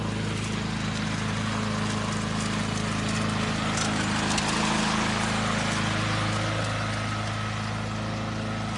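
Honda walk-behind petrol lawn mower's four-stroke engine running steadily at a constant speed while the mower cuts grass.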